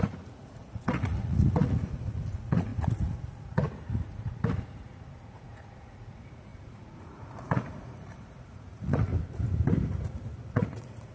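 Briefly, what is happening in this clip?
Basketball dribbled on a paved driveway.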